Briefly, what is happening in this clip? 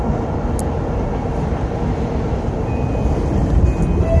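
JR Yamanote Line commuter train pulling out of the station: a steady rumble of motors and wheels on the rails that grows slowly louder as it gathers speed.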